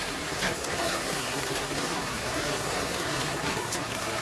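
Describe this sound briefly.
Heavy rotator tow trucks' diesel engines running under load in a heavy pull to lift a loaded semi-trailer out of a ditch: a steady, dense rumble with a few faint metallic clicks.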